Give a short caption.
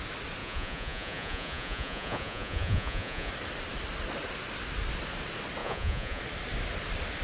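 Steady rush of a mountain stream tumbling down a cascade of small falls, with irregular low gusts of wind buffeting the microphone.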